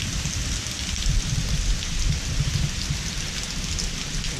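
Heavy rain falling steadily, with many small drop ticks close to the microphone over a low rumble.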